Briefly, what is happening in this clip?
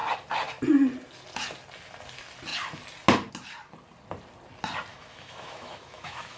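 Kitchen tongs tossing spaghetti through tomato sauce in a frying pan: irregular clicks, knocks and scrapes of the tongs against the pan.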